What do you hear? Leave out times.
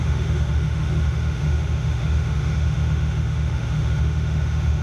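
Aerocruiser light float plane's engine and propeller running steadily in level flight, heard from inside the cockpit cabin.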